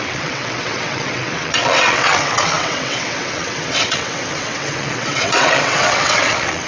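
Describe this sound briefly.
A metal slotted spoon stirring and turning rice in an aluminium pot.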